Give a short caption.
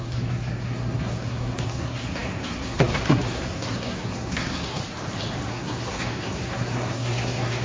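Water leaking through the ceiling from an overflowing sink on a floor above, pattering and splashing down like rain onto lab benches and the floor, over a steady low hum.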